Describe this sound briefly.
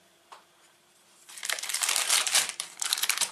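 Plastic outer wrapper and foil inner packet of a pack of puff pastry crinkling as they are opened and peeled back by hand. It comes in long stretches of crackling.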